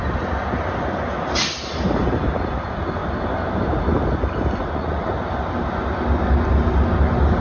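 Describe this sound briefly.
Metra MP36PH-3S diesel locomotive standing at the platform with its engine running, a steady low rumble.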